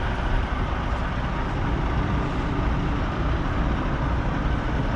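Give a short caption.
A motor vehicle running steadily.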